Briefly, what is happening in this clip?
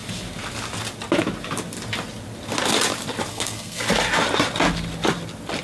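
Plastic shrink wrap being torn off a trading-card box and crinkled, along with the cardboard box being handled and opened, in scattered bursts of crinkling, rustling and clicks.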